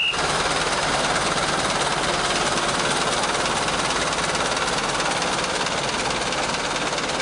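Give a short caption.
Narrow-gauge diesel locomotive engine running close by with a loud, dense clatter.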